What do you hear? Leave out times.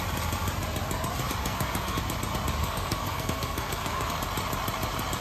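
Steady engine drone of fire apparatus running to pump water, under the continuous hiss of hose streams and steam on the burning truck.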